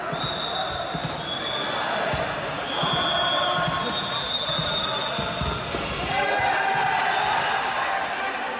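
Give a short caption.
A volleyball bounced several times on the hard court floor, with players' voices calling out, echoing in a large sports hall.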